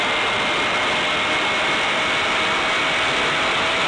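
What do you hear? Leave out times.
Onboard audio of a Multiplex Xeno electric RC flying wing in flight: a loud steady rushing noise with a thin motor whine.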